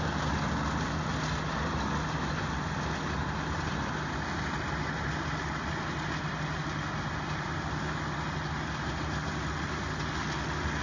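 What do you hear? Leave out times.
Rice combine harvester's Hino 195 turbo diesel engine running steadily under harvesting load, a continuous drone with the rattle of the threshing machinery over it.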